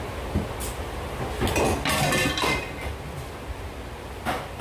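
Hard parts clattering and clinking together, a quick run of knocks about two seconds in, then two short knocks near the end: a screwdriver and TV stand foot being handled against the TV's back panel.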